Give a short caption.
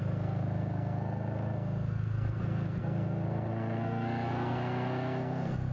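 Turbocharged 2005 Subaru Legacy GT engine, heard from inside the cabin, pulling hard in repeated bursts.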